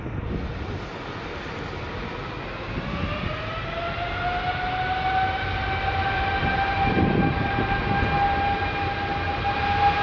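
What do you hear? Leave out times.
British Airways Boeing 777 twin jet engines spooling up for takeoff.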